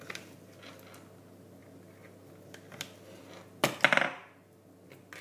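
Kitchen handling noises: a few light clicks and knocks of cutlery and crockery, with one louder, ringing clatter about three and a half seconds in.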